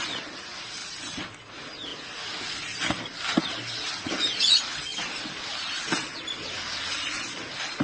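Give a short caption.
Dry bird-seed mix of cracked corn, sunflower seeds and canary seed being stirred by hand in a plastic tub: the grains rustle and patter continuously, with many small clicks.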